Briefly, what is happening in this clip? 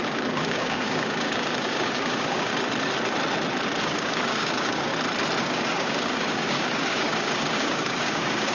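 John Deere 2305 compact tractor's small three-cylinder diesel engine running steadily as the tractor is driven along.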